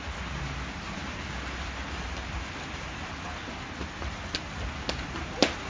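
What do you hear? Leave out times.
Steady hiss of background noise, broken by a few sharp clicks.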